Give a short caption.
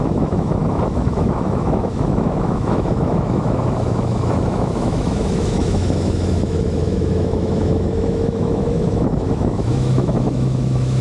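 Motorcycle engine running on the road, with wind noise on the microphone.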